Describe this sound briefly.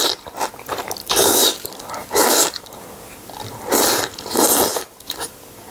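A person eating spicy instant ramen noodles close to the microphone: a series of loud slurps of noodles and broth, with wet chewing and mouth clicks in between.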